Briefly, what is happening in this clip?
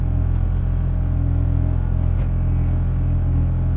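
Kubota KX040 mini excavator's diesel engine running steadily under hydraulic load as the boom and bucket work, with a few sharp knocks as the bucket grubs through dirt and roots.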